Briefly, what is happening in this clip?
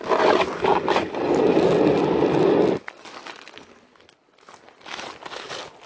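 Footsteps crunching on snow-covered lake ice, with close rustling at the microphone.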